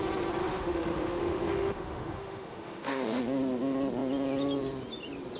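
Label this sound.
bee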